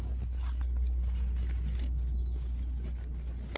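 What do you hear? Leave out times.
A steady low rumble with scattered rustles, snaps and clicks of leaves and twigs as a bush is parted to look into a small bird's nest.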